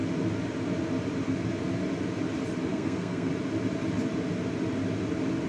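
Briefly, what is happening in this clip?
Steady rumbling hiss of a stovetop with a lidded wok of braise cooking on it, with a few faint ticks.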